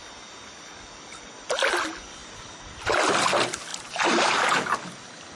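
A hooked walleye splashing and thrashing at the surface beside a canoe: a short splash about one and a half seconds in, then two longer, louder bouts of splashing.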